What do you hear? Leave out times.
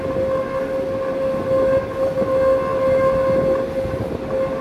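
Tram wheels squealing on a tight curve of track.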